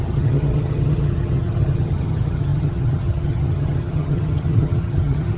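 Car running slowly in traffic, heard from inside the cabin: a steady low rumble of engine and road noise with a faint, slowly drifting engine tone.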